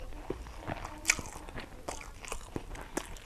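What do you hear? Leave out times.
A person chewing and slurping a mouthful of stir-fried instant noodles with seafood. There are irregular short mouth clicks and smacks.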